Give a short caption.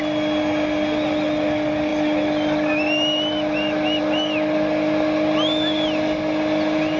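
BMW M50 straight-six engine held at high, steady revs while the rear tyres spin in a burnout.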